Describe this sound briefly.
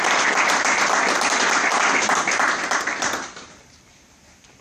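A small audience applauding in a room.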